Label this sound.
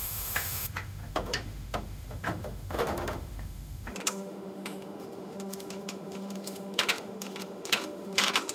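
ratchet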